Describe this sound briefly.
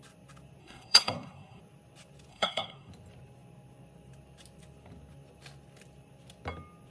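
Chunks of peeled eggplant, cut off by hand, dropping into a glass bowl, each landing with a sharp clink and a brief glassy ring, about a dozen times at irregular intervals.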